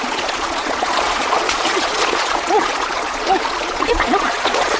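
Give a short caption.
Shallow rocky river flowing.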